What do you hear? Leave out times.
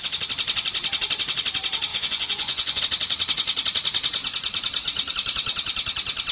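A master training track of recorded high-pitched bird and insect calls.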